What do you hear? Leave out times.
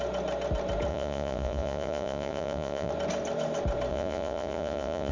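Janome HD9 sewing machine stitching free-motion embroidery at a constant mid-range speed held by its speed-control setting, the needle running steadily with a few soft low knocks along the way.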